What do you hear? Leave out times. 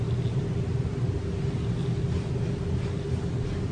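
Steady low rumble with a faint steady hum underneath.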